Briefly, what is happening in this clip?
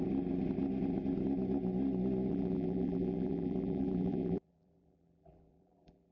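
Honda CBR929RR's inline-four engine running steadily, being warmed briefly so the oil flows before it is drained.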